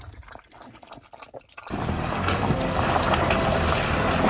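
Water running steadily, starting abruptly about two seconds in after a few faint clicks.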